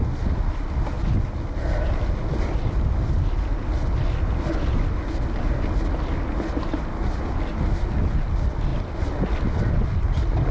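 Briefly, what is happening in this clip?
Wind buffeting the camera microphone on a gravel bike ridden at about 20 km/h, over the steady rumble of tyres on a dirt and leaf-covered trail. Frequent small clicks and rattles run throughout.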